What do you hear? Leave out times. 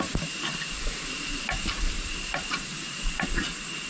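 A knife cutting a ham sausage: sharp knocks at irregular intervals, about ten in all, some with a dull thud behind them.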